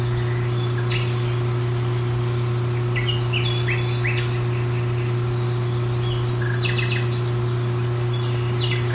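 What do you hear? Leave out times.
Birds chirping and calling on and off over a steady low hum.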